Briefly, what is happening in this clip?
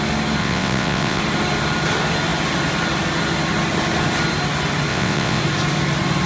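Steady mechanical hum with a few held tones, slowly growing louder, and a single sharp click late on.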